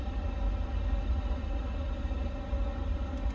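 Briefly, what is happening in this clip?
Steady background noise of a powered Airbus A350 cockpit on the ground: a constant low rumble with a steady multi-tone hum, the fan and airflow noise of the cockpit's ventilation.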